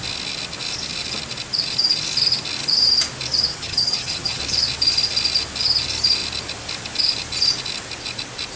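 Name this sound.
cricket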